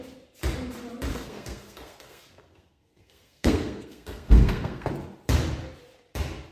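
Irregular knocks and thumps of tools being handled and set down on a wooden board with plastic electrical boxes, about a dozen sharp hits with a short pause near the middle.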